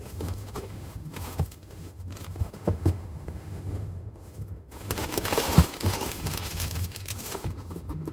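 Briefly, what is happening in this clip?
A cardboard shipping box being opened by hand: packing tape torn off, cardboard flaps scraping, and tissue wrapping paper rustling, in irregular bursts.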